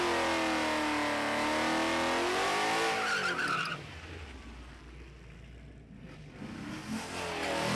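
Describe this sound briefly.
Mustang engines revving hard.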